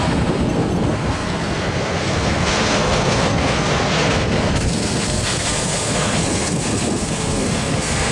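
A train of autorack freight cars rolling past close by: the steady, loud noise of steel wheels running on the rails.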